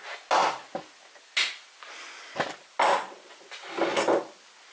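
Several short knocks and clatters, about five spread over a few seconds with quiet gaps between.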